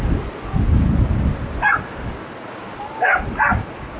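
An animal calling in three short, sharp barks: one about two seconds in, then a quick pair near the end. Before the first call there is a low rumble.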